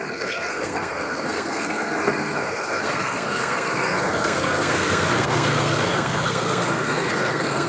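Heavy rain pouring onto a street and puddles, a steady hiss. A motorcycle passes through the wet road about halfway through, its engine a low hum under the rain.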